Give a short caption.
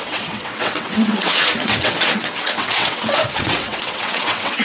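Three-and-a-half-week-old Dalmatian puppies at play: short squeaks and grunts.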